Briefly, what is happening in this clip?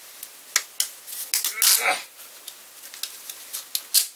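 Scattered clicks and knocks of hands handling a 20 mm big-bore air rifle fitted with a tactical chassis stock.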